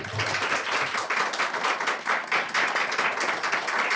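A small seated audience applauding, with many hands clapping together in a steady, dense patter that starts abruptly.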